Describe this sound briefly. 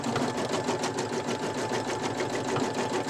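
Brother NV2600 embroidery machine stitching at a fast, even rate.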